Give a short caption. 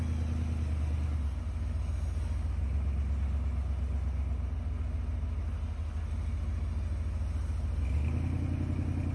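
Early Ford Bronco rock crawler's engine running at steady revs as it works up a steep dirt slope.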